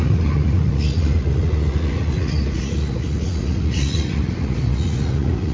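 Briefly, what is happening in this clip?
Double-stack intermodal freight train's container-laden well cars rolling past at close range: a heavy low rumble of steel wheels on rail, with intermittent high-pitched wheel squeal.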